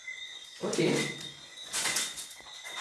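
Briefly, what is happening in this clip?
Mostly speech.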